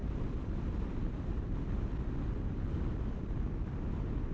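Wind rushing over the camera microphone of a moving motorcycle at road speed, a steady, heavy rumble mixed with the drone of the bike and its tyres.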